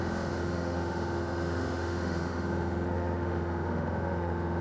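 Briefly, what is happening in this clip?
A 1947 Johnson TD-20 5 hp two-cylinder two-stroke outboard motor running steadily at one speed, pushing a small boat along on its first test run.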